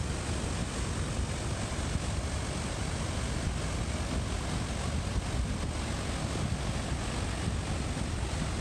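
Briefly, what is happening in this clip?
Steady rushing roar of a mountain waterfall cascading over rocks, with wind rumbling on the phone's microphone.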